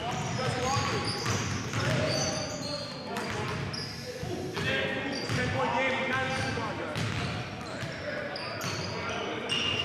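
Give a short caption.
Basketball game play in a gymnasium: the ball bouncing on the hardwood floor, short high sneaker squeaks, and players calling out to each other, all echoing in the large hall.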